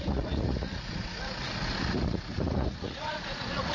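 Jeep Wrangler Rubicon's engine running at low revs as it creeps backward through mud, a low, steady rumble.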